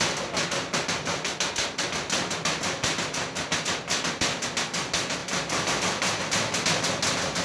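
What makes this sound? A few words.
impacts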